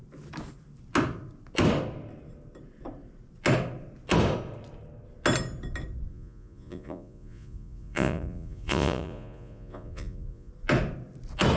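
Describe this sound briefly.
Sledgehammer blows on a steel bar driven against the seized gland nut of a Komatsu D41A bulldozer's hydraulic cylinder.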